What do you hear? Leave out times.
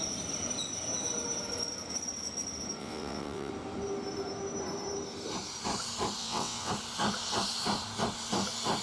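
Steam locomotive.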